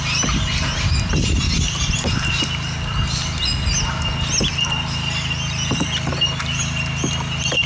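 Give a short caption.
A group of ducklings peeping continuously.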